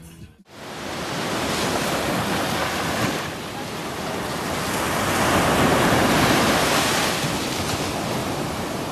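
Ocean surf: waves breaking and washing up a sandy beach, starting about half a second in and swelling to its loudest about five and a half to six and a half seconds in before easing off.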